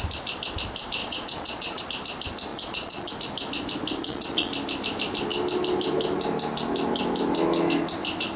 Soundscapes > Nature
Backyard squirrel
A red squirrel makes some noise on top of a fence in a backyard in the Riverdale neighbourhood in Whitehorse, Yukon on a quiet August night. This is a VERY familiar sound to anyone who lives in the area. At one point, it sounds like there are actually TWO squirrels, but only one was visible. Maybe it had magical vocal powers. Recorded on a Zoom H2n in 150-degree stereo mode.
squirrels, outdoor, whitehorse, chatter, red-squirrel, riverdale, field-recording, yukon